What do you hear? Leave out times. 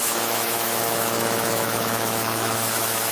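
Gyroplane's propeller engine running steadily under loud wind rush from the open-cockpit flight.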